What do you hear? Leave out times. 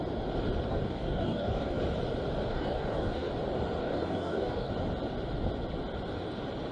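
Ocean surf washing and surging over a rock ledge, a steady rushing that swells and eases, with wind buffeting the microphone.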